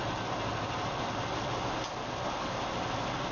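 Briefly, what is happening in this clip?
Range Rover engine idling steadily.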